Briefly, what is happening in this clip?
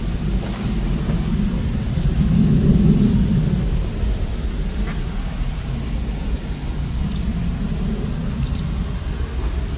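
Honeybees buzzing around their hives, the low hum swelling and fading as bees fly close past. Over it a steady high insect trill from the grass, with a few short high chirps.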